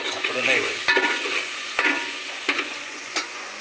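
Hot oil tempering sizzling in a large aluminium pot as a metal ladle stirs the seeds, tomato and green chilli. The ladle knocks sharply against the pot four or five times.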